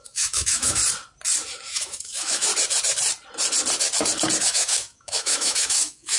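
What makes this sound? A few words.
nail file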